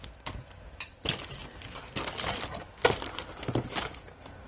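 Metal jewelry pieces clinking and rattling as they are handled and set down. A string of irregular clicks, the sharpest about a second in and again around three seconds in.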